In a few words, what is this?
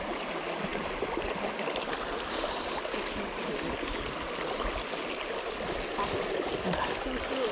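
stream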